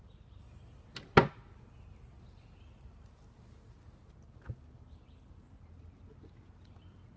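Two sharp knocks close together, then a softer single knock a few seconds later, as beehive covers and boards are handled and set down.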